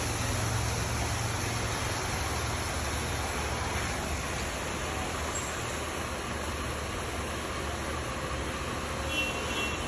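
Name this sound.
bus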